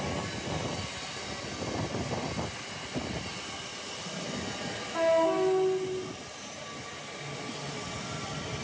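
A train running past with a steady low rumble and wheel noise, sounding a two-note horn about five seconds in, a lower note then a higher one, about a second long and the loudest part.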